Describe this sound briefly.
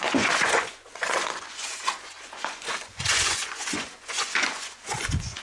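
Paper rustling as pages of court bundles are turned and handled, a string of short rustles with a couple of soft knocks against the desk or microphone, over a steady low electrical hum.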